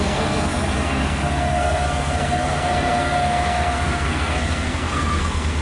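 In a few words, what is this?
construction machinery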